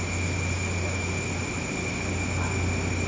Soundscapes > Nature
250729 2927 PH Breezy night in a calm Filipino suburban area
Breezy night atmosphere in a calm Filipino suburban area. (take 2) I made this recording at about 1:40AM, from the terrace of a house located at Santa Monica Heights, which is a costal residential area near Calapan city (oriental Mindoro, Philippines). One can hear the atmosphere of this place during a warm breezy night, with light wind in the leaves and plants, crickets and insects chirping, and in the distance, some human voices, machineries, cows mowing, dog barking, and more. Recorded in July 2025 with an Olympus LS-P4 and a Rode Stereo videomic X (SVMX). Fade in/out applied in Audacity.
ambience, atmosphere, barking, breeze, Calapan-city, calm, chirp, chirping, chirrup, cow, cows, crickets, distant, dog, dogs, field-recording, insects, mowing, night, Philippines, soundscape, suburban, voices